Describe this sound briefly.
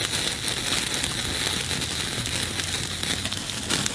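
Large octopus cooking over an open fire, sizzling and crackling steadily with many small pops.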